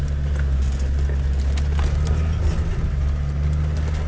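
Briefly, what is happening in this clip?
Land Rover Discovery 2 Td5 five-cylinder turbodiesel engine running at low revs, heard from inside the cabin as it crawls over a rocky track. The engine note shifts a few times, and scattered clicks and knocks come from the stones and the cabin.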